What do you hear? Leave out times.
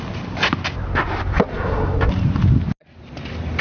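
Tennis balls struck with rackets in a practice rally.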